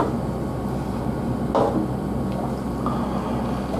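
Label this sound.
glass and cans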